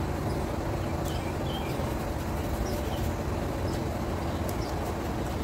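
Steady low outdoor background rumble with a few faint, short bird chirps and a few light taps.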